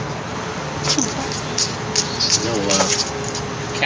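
A pet making short, soft pitched calls, one about a second in and a wavering one near three seconds, among scattered light clicks and scratches.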